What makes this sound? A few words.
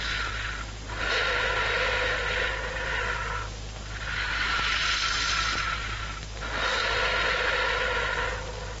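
breathing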